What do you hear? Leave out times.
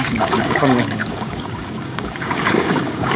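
Floodwater sloshing and splashing around a person wading waist-deep and reaching down into it among reeds and brush, with rustling of stems.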